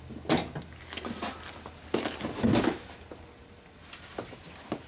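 Knocks and rattles of parts and small bottles being handled on a steel workbench and shelf: a sharp knock about half a second in, a louder clatter between two and three seconds in, then a few light ticks.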